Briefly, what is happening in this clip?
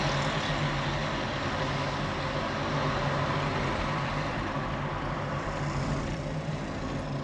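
City street traffic heard from a moving vehicle.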